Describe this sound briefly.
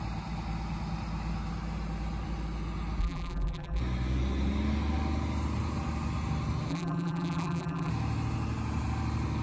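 Diesel engine of a LiuGong 950E crawler excavator running under load with a steady whine.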